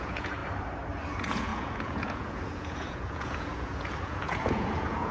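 Ice rink ambience: skate blades scraping on the ice and a few sharp clicks of hockey sticks on pucks, over a steady low rumble in the rink.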